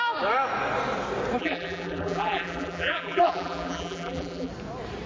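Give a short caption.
Rubber-soled shoes squeaking on a gym floor.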